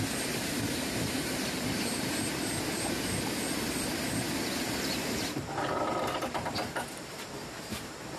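Steady outdoor countryside background hiss with a faint, high insect chirp repeating about three times a second. About five and a half seconds in it changes to a quieter indoor background with a few sharp clicks and short, pitched sounds that cannot be identified.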